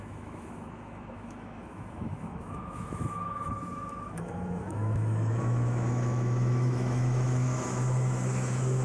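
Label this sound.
electric outboard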